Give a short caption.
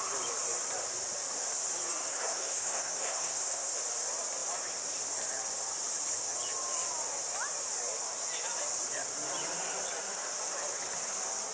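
Steady, high-pitched chorus of cicadas droning without a break, with faint voices of people around underneath.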